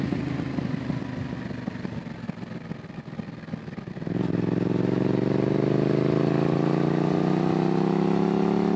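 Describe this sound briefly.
Yamaha MT-07's parallel-twin engine through an IXIL aftermarket exhaust, ridden.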